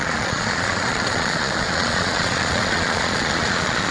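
Water rushing steadily through a breach blown in a beaver dam as the pond drains.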